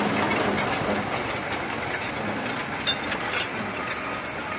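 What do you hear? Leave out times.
A narrow-gauge locomotive and its wagons run past and away.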